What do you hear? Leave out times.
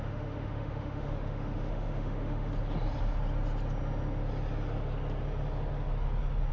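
A heavy rotator tow truck's diesel engine running steadily, driving the boom as it lifts the telehandler. A few light clicks and knocks from the rigging come through.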